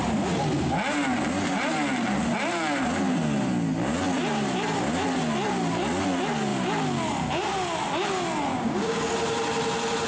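Sports motorcycle engine revved over and over in quick blips, the pitch climbing and dropping about one and a half times a second. Near the end the blipping gives way to a steady, unchanging note.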